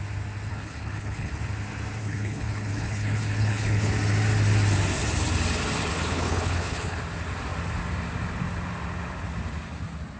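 Cars driving past on a residential street: engine hum and tyre noise swell to a peak about halfway through, the hum dropping in pitch as a vehicle goes by, then fade as another vehicle approaches.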